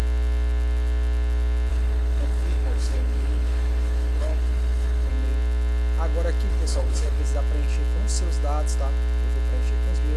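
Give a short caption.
Loud, steady electrical mains hum from a faulty microphone.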